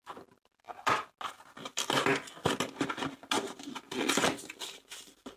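Foil wrapper of a Kinder Surprise egg being torn and crinkled open by hand: a run of short, irregular crackling rustles that starts just under half a second in.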